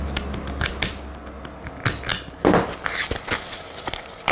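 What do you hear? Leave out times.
Packaging of a plastic model kit being torn open and its clear plastic bag crinkled, in scattered sharp rustles and clicks.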